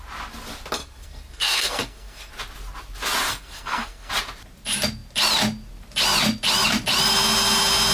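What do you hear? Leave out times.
Power drill boring access holes into the ribs of a Land Rover 110 rear door, ready for cavity wax to be injected. A few clicks and knocks of handling come first.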